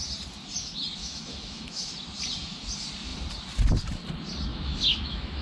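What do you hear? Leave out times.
Many small birds chirping in quick, overlapping short calls at a garden feeder.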